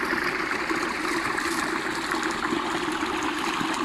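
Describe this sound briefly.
A small shallow brook running over stones and leaf litter, a steady rush of flowing water.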